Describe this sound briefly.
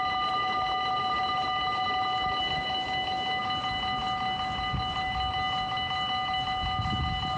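Dutch level-crossing warning bell ringing steadily while the red light flashes and the half barriers are down.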